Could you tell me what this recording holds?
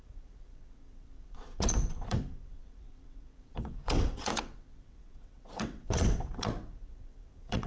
Sound effects > Objects / House appliances
Door Handle Recorded that sound by myself with Recorder - H1 Essential